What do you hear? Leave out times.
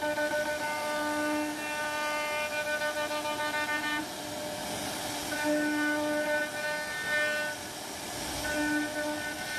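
CNC router spindle carving a wooden panel.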